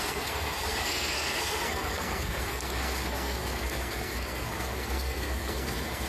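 Steady rain falling, an even hiss of water with a low steady rumble underneath.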